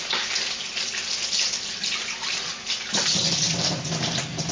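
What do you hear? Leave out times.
Kitchen tap running into a sink as raw liver is rinsed under cool water to wash off the blood. The water splashes unevenly.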